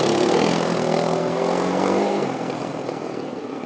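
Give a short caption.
Single-cylinder enduro motorcycle riding past.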